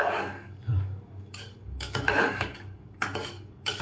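A metal spoon scraping and clinking against the inside of an aluminium pressure cooker while stirring cooked biriyani rice, in a series of about six strokes roughly a second apart.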